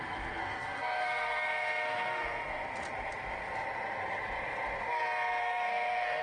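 A model O-gauge diesel locomotive's onboard sound system sounds its horn twice, each blast a steady chord about a second and a half long. Under the horn is the steady running noise of the train on the track.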